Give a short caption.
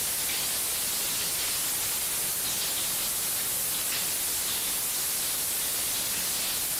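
Shower water spraying, amplified into harsh clipped static. It is a steady, unbroken hiss at full loudness, with no pauses.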